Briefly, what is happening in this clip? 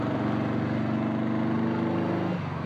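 Car engine and road noise heard from inside the cabin.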